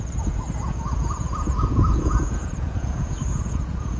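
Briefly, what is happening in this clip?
Birds calling in runs of short chirps, over the steady pulsing buzz of insects and a low rumble of wind on the microphone.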